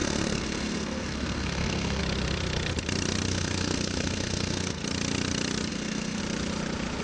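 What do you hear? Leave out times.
Racing go-kart engine heard close up from on board, running at low revs.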